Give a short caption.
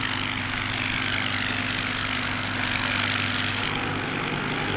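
Steady drone of propeller aircraft engines, with an even low hum under a rushing noise, unchanging throughout.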